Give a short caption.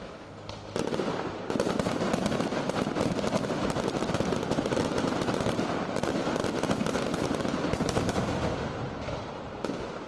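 Aerial fireworks display.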